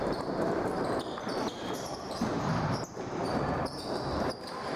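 Box lacrosse game play echoing in an arena: scattered knocks and thuds of the ball, sticks and players moving over the floor, with short high squeaks and voices in the background.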